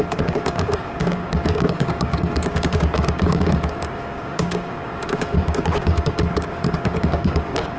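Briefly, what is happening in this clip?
Typing on a computer keyboard: irregular runs of keystrokes with short pauses between words.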